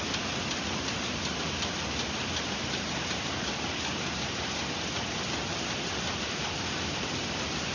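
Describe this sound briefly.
Many rapier looms with jacquard heads weaving saree fabric together in a weaving shed, making a loud, steady, dense mechanical clatter with no let-up.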